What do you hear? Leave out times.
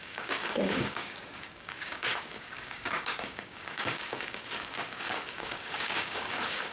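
Plastic bubble wrap crinkling and crackling irregularly in short sharp clicks as it is handled and cut open with a knife.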